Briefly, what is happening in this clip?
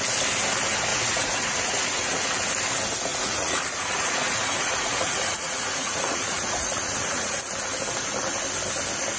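Hot oil sizzling steadily around spiral-cut potatoes on skewers as they deep-fry in a pan.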